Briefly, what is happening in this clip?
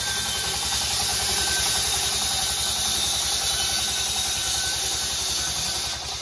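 Belt-driven vertical band saw running steadily while sawing a plank off a large timber slab. The motor and belt make a constant hum, with a steady higher tone from the blade in the wood.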